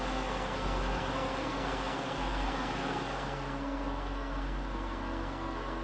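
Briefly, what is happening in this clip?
Engine of a truck-mounted borehole drilling rig running steadily under drilling.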